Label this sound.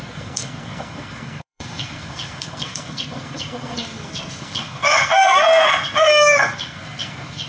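rooster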